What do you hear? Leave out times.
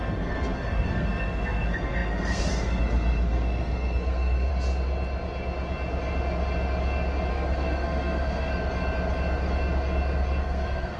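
Idling diesel freight locomotive with a steady low rumble that rises and falls for a while, under the continuous ringing of railroad crossing bells.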